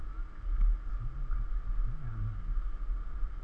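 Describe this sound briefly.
Wind rushing over a GoPro's microphone while riding a bicycle, a steady low rumble mixed with the rolling noise of the bike, with a faint steady hum underneath.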